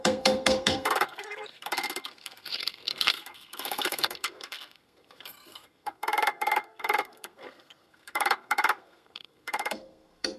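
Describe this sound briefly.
Hammer striking a steel driver to seat a tight new seal on the front wheel spindle of a 1955 IH 300 Utility tractor: quick runs of ringing metal-on-metal taps with short pauses between.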